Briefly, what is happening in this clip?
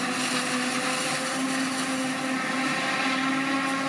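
A Claas Jaguar 960 forage harvester with a Kemper 390 plus maize header is chopping maize, with a Fendt tractor and trailer running alongside. Its engine and chopping gear make a steady whining hum that drifts slightly in pitch and grows louder as the machines approach.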